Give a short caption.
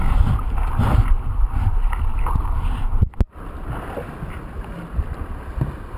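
Fast river water rushing and splashing right against an action camera riding at the waterline, heavy and rumbling, with brief cut-outs when the camera dips under.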